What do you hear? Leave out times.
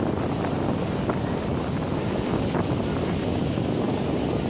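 Steady wind noise buffeting the microphone, with the wash of breaking surf beneath it.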